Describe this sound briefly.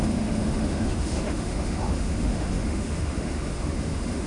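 Jet airliner cabin noise while taxiing: a steady low rumble from the idling engines and the wheels rolling along the taxiway.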